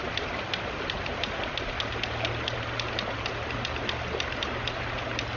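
Small stream flowing steadily, an even rushing hiss, with a scatter of faint sharp ticks, several a second, over a low steady hum.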